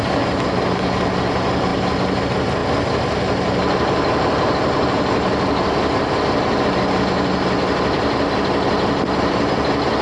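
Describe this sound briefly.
Caterpillar C13 ACERT diesel engine of a standing NABI 416.15 transit bus, idling steadily.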